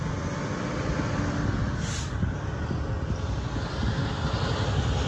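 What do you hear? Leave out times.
Road traffic crossing the tracks.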